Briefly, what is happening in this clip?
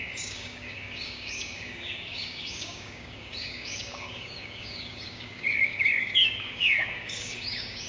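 Small birds chirping busily, many quick, high, repeated calls overlapping, over a faint low hum.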